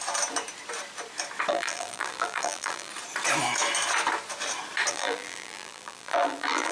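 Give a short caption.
Gearbox being worked by hand onto the bellhousing of a Ford flathead V8: irregular metallic clanks, knocks and scrapes, some with a short ring, as the input shaft is jiggled toward the clutch but is not yet in the splines.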